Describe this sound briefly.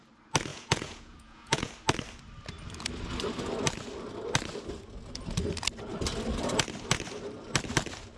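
Rapid handgun fire from a custom 2011 pistol in .357 SIG: about thirty shots in quick pairs and strings, with a couple of short breaks between strings while the shooter moves or reloads.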